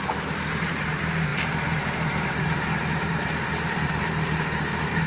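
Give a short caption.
BMW E30 316's four-cylinder engine idling steadily.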